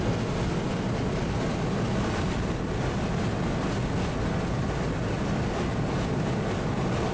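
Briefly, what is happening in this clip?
Steady road noise inside a car cabin driving at highway speed.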